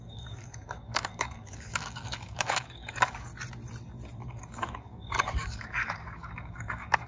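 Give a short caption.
Plastic and cardboard fishing-lure packaging being opened by hand: irregular sharp clicks and crinkles.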